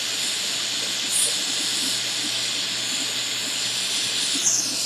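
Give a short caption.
Jeweler's hand-held gas torch flame hissing steadily as it heats a sterling silver pendant to flow the solder on its prongs.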